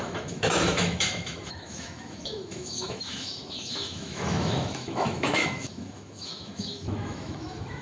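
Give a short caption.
A horse being handled in a stable: scattered knocks, shuffling and rustling.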